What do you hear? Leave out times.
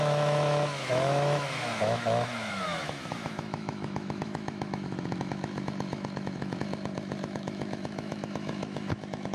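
Poulan 4200 two-stroke chainsaw being pull-started.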